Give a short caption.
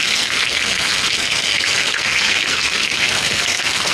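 Shallow stream running in a thin sheet over flat bedrock ledges and trickling down small rock steps.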